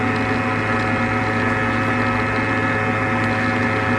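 MLAY radio-frequency skin-tightening machine switched on, giving off a steady electrical hum with several high steady tones above it.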